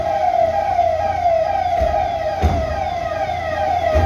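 An official car's roof-mounted siren sounds a rapid falling wail, repeating about three times a second. A few low thumps come in under it.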